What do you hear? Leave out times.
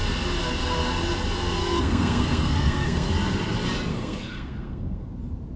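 A motor or power tool running steadily with a high whine.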